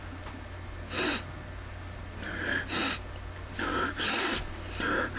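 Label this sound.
human breath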